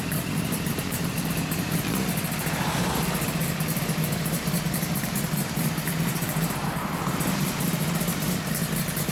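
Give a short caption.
Two motorcycle engines: a Yamaha FZ400 four-cylinder with an Asahina Racing aftermarket exhaust and a Kawasaki KH400 two-stroke triple.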